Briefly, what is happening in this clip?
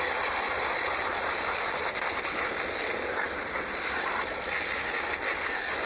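Garden-hose spray nozzle jetting water onto a muddy dirt bike's wheels and frame, a steady hiss and spatter.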